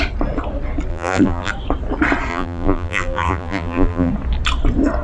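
Close-miked chewing of a mouthful of thick egg noodles: a stream of short wet mouth clicks and smacks.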